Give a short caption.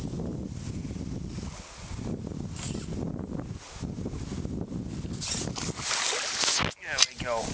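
Steady wind rumble on the microphone, broken by a few brief knocks.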